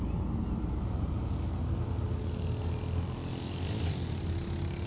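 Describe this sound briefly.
Steady low rumble of a moving road vehicle, with wind on the action camera's microphone and faint engine tones over it.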